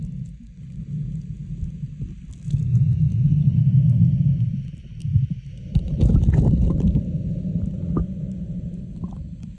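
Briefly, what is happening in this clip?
Muffled underwater sound from a submerged camera.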